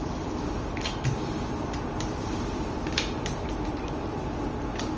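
A hand ink roller being rolled over a photopolymer photogravure plate, spreading etching ink: faint rolling with a few soft clicks and creaks.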